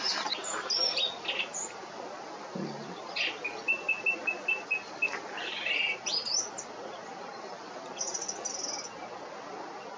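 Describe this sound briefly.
Wild songbirds chirping and calling: many short, high chirps and brief trills, scattered irregularly over a steady outdoor hiss.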